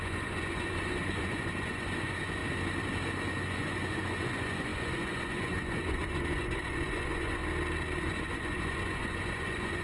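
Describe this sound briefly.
Racing kart engine running steadily at speed, recorded from a camera mounted on the kart itself, with a constant high whine.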